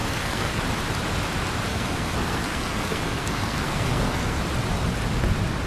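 Steady rain falling from a thunderstorm recording, an even wash of rainfall noise.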